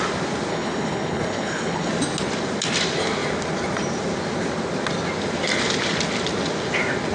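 Low steady murmur of a large arena crowd, with scattered sharp clicks and taps, the loudest about two and a half seconds in.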